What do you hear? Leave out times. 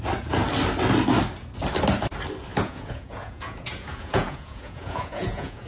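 Cardboard shipping box being opened, its tape slit with a box cutter and its flaps pulled back: irregular scraping, rustling and knocks of cardboard.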